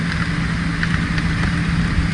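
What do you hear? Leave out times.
Car driving slowly, its engine and tyres making a steady low hum under a faint even hiss, with a few light ticks.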